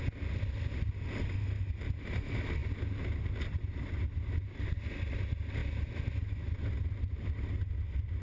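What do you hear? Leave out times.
A 2020 Honda Africa Twin's parallel-twin engine runs steadily at cruising speed, with a strong low engine note under wind rush.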